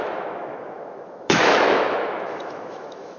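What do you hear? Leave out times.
Pump-action 12 gauge shotgun firing seven shots, five in quick succession.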